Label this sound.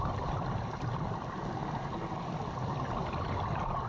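underwater water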